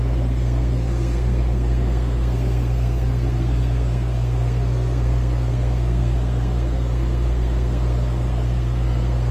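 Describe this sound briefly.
Steady low mechanical hum with an even hiss over it, unchanging throughout, typical of ventilation fans or air-handling equipment running.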